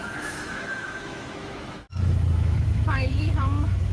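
A spinning amusement ride running, a steady rushing noise with a faint high whine. About halfway through this cuts abruptly to the low steady drone of an auto-rickshaw's engine heard from inside the cab, and a woman starts talking about a second later.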